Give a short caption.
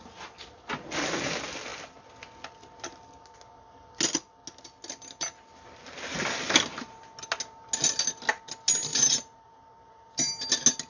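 Clinks and taps of hand tools and small metal brake-caliper parts being picked up, handled and set down, as a new bleeder screw is fitted to the caliper.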